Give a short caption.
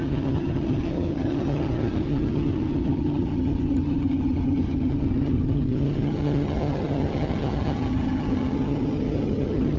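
Sport motorcycle engine running at steady riding revs, heard on board, its note drifting gently up and down with the throttle over a steady rush of wind and road noise.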